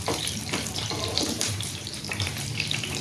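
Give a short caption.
Eggs frying in oil in a pan, a steady sizzle, with scrapes and taps of a black spatula against the pan as the eggs are turned and pushed about.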